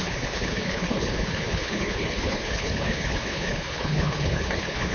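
Steady rushing of flowing water: an even, unbroken noise.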